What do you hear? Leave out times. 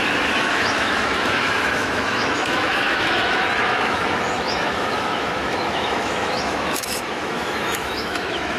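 Freight train of flatbed wagons loaded with containers rolling by on the rails, a steady rumble throughout.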